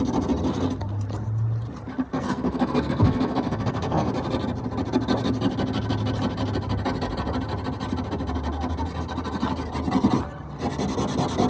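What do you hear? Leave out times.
Sandpaper rubbed back and forth by hand over a rusty, pitted steel car door panel, a rasping scrape in quick rhythmic strokes with a few brief pauses.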